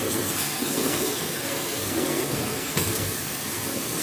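Coarsely ground chana dal batter deep-frying in hot oil in a steel kadai: a steady sizzle, with a couple of faint ticks.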